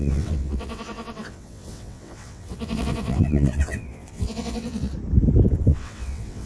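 Goats bleating: three wavering bleats about a second and a half apart, with low thumps and rumbles between them.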